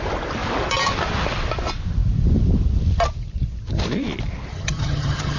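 Wind buffeting the microphone, with several sharp metallic clinks, one briefly ringing, as the lid of an aluminium mess tin is lifted off and handled.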